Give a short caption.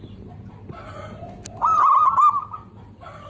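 Zebra dove (perkutut) cooing.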